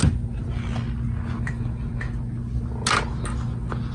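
Tennis racket handled on a clear acrylic balance board: two sharp knocks at the start and another about three seconds in, over a steady low hum.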